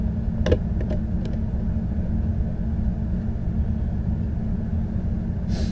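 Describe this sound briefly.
A steady low hum, with a few light clicks and a short rustle as an opened Blu-ray steelbook is handled and its disc lifted out of the tray.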